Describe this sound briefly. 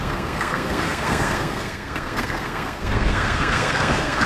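Skis sliding and turning through deep powder snow, with wind rushing over the helmet camera's microphone and louder surges now and then.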